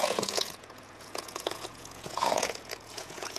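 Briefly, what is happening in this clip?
A car tyre rolling over and crushing small plastic bottles and rubber bulbs on asphalt: clusters of sharp cracks and pops.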